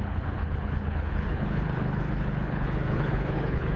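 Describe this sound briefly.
Kymco Venox 250 V-twin motorcycle engine running under way, with wind rushing past the helmet-mounted microphone.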